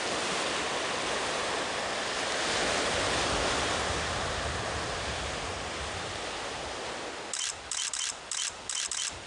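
Sea surf washing in a steady rush that swells and slowly fades, then a quick run of about six or seven camera shutter clicks near the end.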